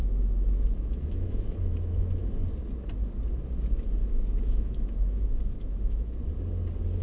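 Vehicle driving along a soft sand track through dunes, heard from inside the cabin as a steady low rumble that swells a little at times, with a few faint ticks and rattles.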